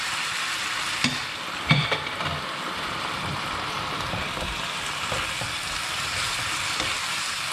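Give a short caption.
Instant noodles stir-frying in a hot pan.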